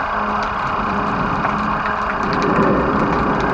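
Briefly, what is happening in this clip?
Steady, muffled underwater noise picked up by a camera held under the water.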